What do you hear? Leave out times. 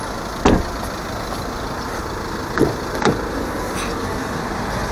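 Car doors of a Fiat 500L.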